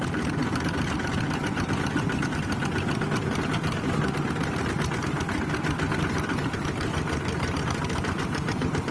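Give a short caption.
Two-wheel walking tractors' single-cylinder diesel engines running steadily, with a fast, even chugging.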